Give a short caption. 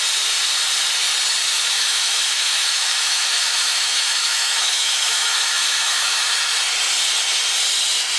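Abrasive blaster with a 6 mm tungsten carbide nozzle firing crushed glass from a pressure pot fed by a diesel compressor: a loud, steady hiss of air and grit.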